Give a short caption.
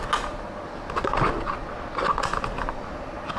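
Small cardboard toy-car box being handled and opened: scattered light taps and scrapes of thin card flaps and an inner tray.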